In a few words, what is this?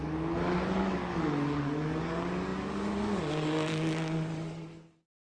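diesel truck engine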